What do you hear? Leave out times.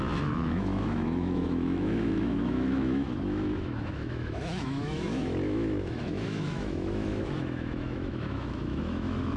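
KTM 450 SX-F's single-cylinder four-stroke engine revving hard under riding, its pitch rising and falling continuously with the throttle.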